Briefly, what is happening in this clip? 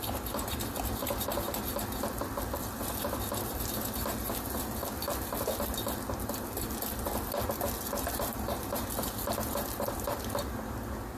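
Wire whisk stirring a dry flour mix in a glass bowl.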